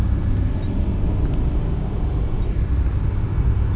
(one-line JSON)
{"title": "Fuengirola, España - Maquina de hielo de la lonja / Fish market ice machine", "date": "2012-07-18 06:30:00", "description": "Ruido de la maquinaria / Noise of the machinery", "latitude": "36.54", "longitude": "-4.62", "altitude": "2", "timezone": "Europe/Madrid"}